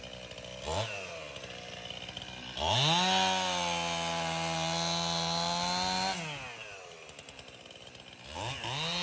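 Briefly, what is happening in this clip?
Two-stroke chainsaw cutting fallen pine limbs.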